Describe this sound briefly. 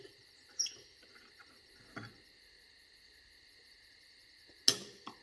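A screwdriver working rusty screws out of corroded brass hinges on a wooden ice box.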